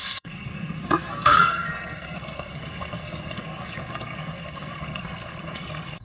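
Rabbit stew simmering in a pot on a gas hob, a steady bubbling hiss. About a second in there is a sharp metallic clink that rings briefly, preceded by a lighter click.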